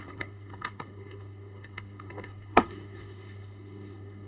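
Light clicks and taps of a Henry vacuum's plastic motor-unit housing being handled while its screws are refitted, with one louder knock near the middle, over a steady low hum.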